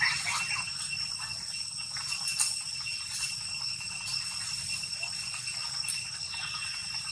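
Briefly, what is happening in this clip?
Steady high-pitched drone of insects.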